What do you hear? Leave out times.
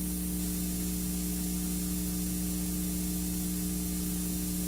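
Steady electrical hum with an even hiss underneath, unchanging throughout: the noise floor of the recording with no programme sound.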